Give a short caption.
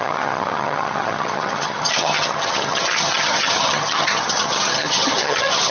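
Ice water poured from a plastic tub over a seated person: splashing.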